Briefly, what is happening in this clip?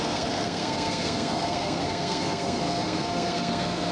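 Steady mechanical rumble with a faint, level whine, the machinery noise of a large airport hall, with faint voices in the background.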